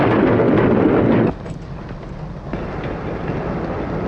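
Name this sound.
train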